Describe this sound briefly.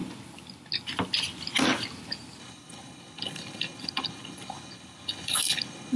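A person chewing a mouthful of soft beef burger.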